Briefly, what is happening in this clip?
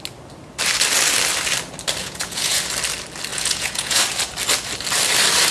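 Plastic packaging crinkling and rustling in irregular bursts as it is handled and pulled open.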